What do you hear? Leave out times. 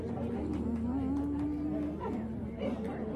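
Indistinct chatter of several people talking over one another.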